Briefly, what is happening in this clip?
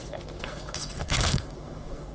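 Hands unboxing a smartphone: scattered knocks and taps of the cardboard box and its lid.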